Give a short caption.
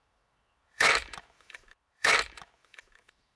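Gastraphetes, an ancient Greek crossbow, being shot.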